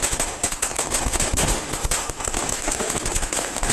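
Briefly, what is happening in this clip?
Fireworks display.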